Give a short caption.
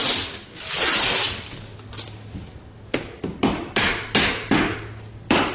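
Protective plastic film being peeled off the front face of a roof-edge trim.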